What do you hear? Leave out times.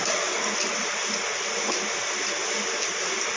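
Wooden rolling pin rolling out chapathi dough on a round rolling board.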